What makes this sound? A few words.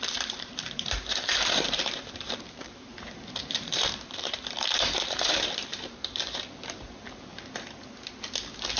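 card pack wrapper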